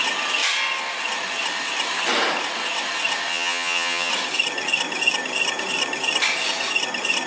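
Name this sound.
extruder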